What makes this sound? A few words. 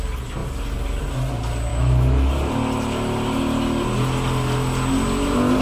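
RC boat motor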